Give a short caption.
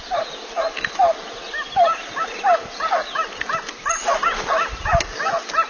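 Hunting dogs giving tongue on a hare's trail.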